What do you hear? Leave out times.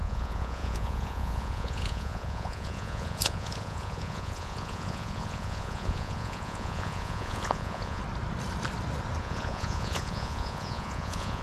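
Creek water running steadily over a low, continuous rumble, with a few faint clicks.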